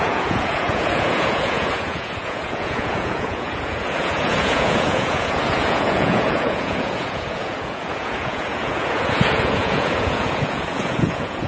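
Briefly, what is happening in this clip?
Sea waves breaking and washing up the shore in the shallows.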